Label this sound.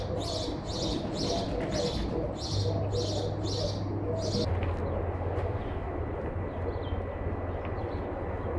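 birds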